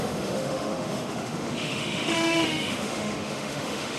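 Steady street traffic and vehicle engine noise, with a vehicle horn honking for about a second about one and a half seconds in.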